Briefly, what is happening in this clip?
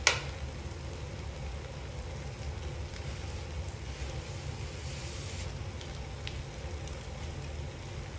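Kimchi and pork belly sizzling quietly in a non-stick wok over a steady low rumble.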